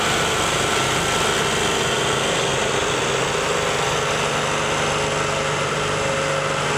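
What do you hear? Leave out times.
Carlton 7015 stump grinder's engine running steadily, an even drone with no grinding strikes.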